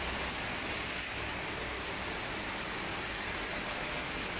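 Bottling-plant machinery running: a steady, even mechanical noise with a constant high-pitched whine over it.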